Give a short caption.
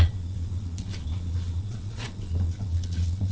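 Side-cutting can opener being cranked around the bottom rim of an aerosol spray can: runs of rapid clicking from the turning gear, with single sharper clicks between.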